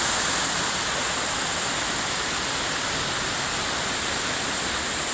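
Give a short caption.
Steady rush of falling water from a waterfall and a stream pouring over a low concrete weir.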